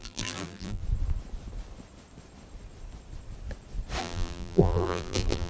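Clicks and knocks as a perch is dropped into a plastic tackle box, then a lull. About four seconds in, rustling starts, with a short falling tone and a few more clicks as the ice rod is picked up and lifted.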